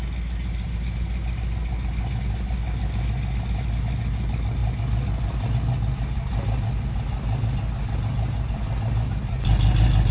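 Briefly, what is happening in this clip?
Engines of classic cars and pickups running at low revs as they roll slowly past one after another.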